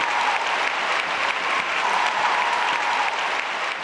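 A large concert audience applauding steadily.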